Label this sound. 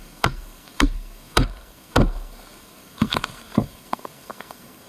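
hand saw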